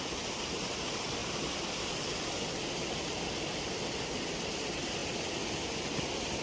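Shallow stream water running steadily through a narrow channel, an even rushing sound.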